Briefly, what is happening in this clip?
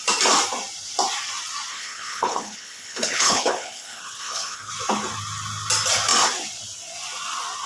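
Spatula scraping and knocking against a metal kadai at irregular intervals while stirring and browning chicken in thick masala, over a steady frying sizzle.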